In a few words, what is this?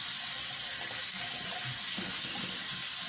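water tap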